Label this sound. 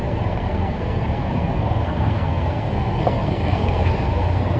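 motorcycle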